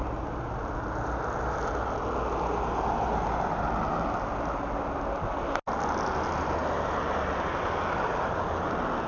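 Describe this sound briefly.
Road traffic on a snow-covered road.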